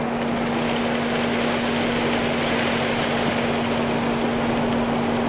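BMW X5 xDrive50i's twin-turbo V8 running at a slow off-road crawl, a steady low hum under an even hiss.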